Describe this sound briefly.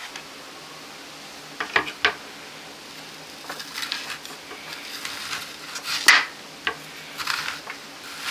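Chef's knife slicing a whole onion crosswise into rounds on a plastic cutting board.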